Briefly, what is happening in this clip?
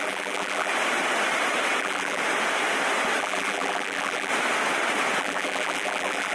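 Steady, unbroken rush of running water, as from a stream or small waterfall, with no change in level.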